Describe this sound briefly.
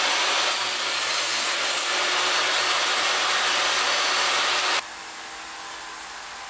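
Table saw running and cutting thin wooden boards.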